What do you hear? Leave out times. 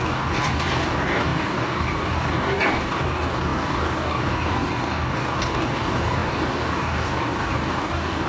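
A tracked combine harvester's diesel engine starting.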